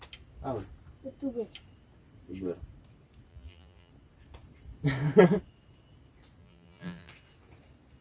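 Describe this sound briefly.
Steady high-pitched buzz of insects.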